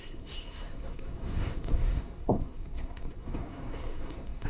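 Hard-boiled quail eggshell being peeled away by fingers: faint, scattered small crackles and ticks as the shell and its leathery membrane break off.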